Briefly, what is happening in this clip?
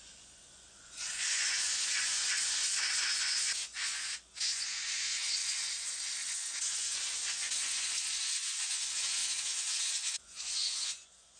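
Compressed-air blow gun blasting air through the ports of a freshly ultrasonic-cleaned Keihin CVK carburetor body.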